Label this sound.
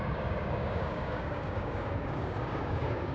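jet airliner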